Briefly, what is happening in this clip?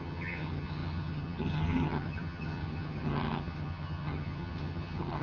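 British Shorthair cat purring steadily close to the microphone while being petted.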